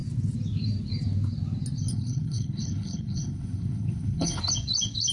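Birds chirping: faint high twittering at first, then a quick run of about six louder chirps near the end. A steady low rumble runs underneath.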